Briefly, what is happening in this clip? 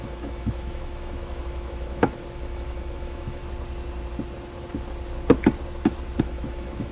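Steady low electrical hum picked up by a laptop's microphone, with scattered short clicks as the computer is worked.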